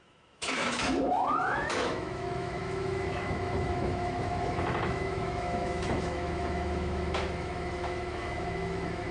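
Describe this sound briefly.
Old geared-traction freight elevator setting off downward.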